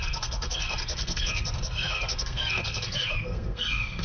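Rapid scratching of a poker-chip scratcher across the latex of a scratch-off lottery ticket. Over it a bird repeats a short chirping call every half second or so.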